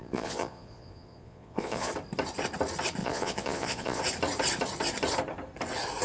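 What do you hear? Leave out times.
Spoon scraping round a metal pan in quick strokes, stirring thick sugarcane jaggery syrup as it cooks down.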